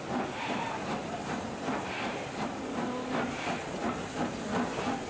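Steam-hauled train running, heard from an open carriage window: a steady hiss of steam over the noise of the moving train, with a regular beat.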